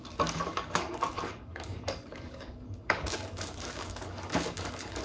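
Hands handling the plastic parts of a pet clipper kit in its case: irregular light clicks and knocks, with one sharper click about three seconds in.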